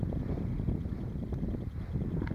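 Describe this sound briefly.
Wind buffeting the microphone on an open boat.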